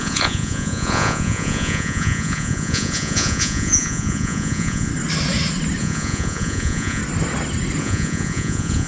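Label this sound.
crow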